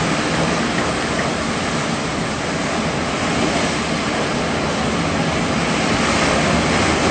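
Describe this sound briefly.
Breaking ocean surf: a steady wash of noise that slowly swells and eases.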